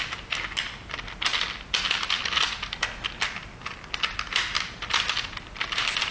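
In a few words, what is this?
puzzle cube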